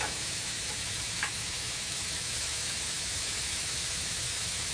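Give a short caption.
Beef brisket slices and bean sprouts sizzling in a hot griddle pan, a steady hiss, with scattered sharp clacks of wooden tongs against the pan as the food is tossed.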